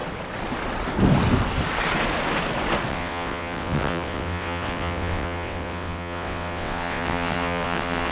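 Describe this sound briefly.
Ocean swell surging and breaking against coastal rocks, with wind buffeting the microphone.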